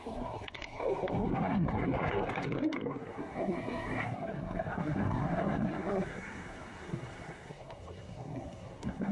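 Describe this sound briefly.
Scuba diver breathing through a regulator underwater.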